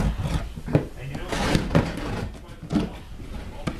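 Cardboard shipping box being cut and pulled open: a series of short knocks and scrapes of cardboard, with a louder scraping burst a little under two seconds in.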